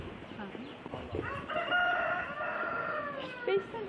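A rooster crowing once, one long call of about two seconds beginning a little over a second in, falling in pitch at the end.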